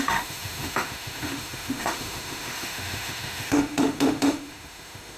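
Steel ladle stirring vegetables in a kadhai, clinking and scraping against the pan, with a quick run of about five knocks about three and a half seconds in, over a steady sizzle of the vegetables frying in tomato masala.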